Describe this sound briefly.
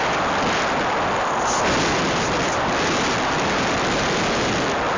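Loud, steady rush of wind buffeting the microphone, mixed with the drone of a light aircraft in flight.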